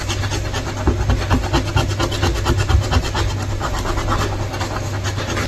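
Scratch card being scratched: the coating is scraped off the card in rapid, faint strokes, several a second.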